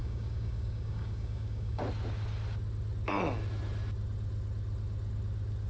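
Continental O-470 six-cylinder engine of a 1957 Cessna 182 Skylane running at taxi power, heard as a steady low drone through the headset intercom. A short patch of hiss and a brief chirp come about two to three seconds in.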